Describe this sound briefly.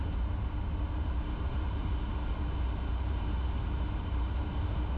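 Motorcycle being ridden at a steady speed: the engine's even hum over heavy rumbling wind and road noise.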